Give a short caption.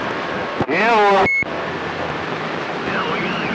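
CB radio receiver hissing with band static, weak garbled voices coming and going in the noise.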